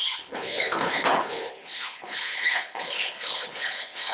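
Gloved hands rubbing and smoothing peel ply fabric down over a resin-wet carbon-fibre layup, a rhythmic run of swishing strokes about two a second, with a short pitched squeak about a second in.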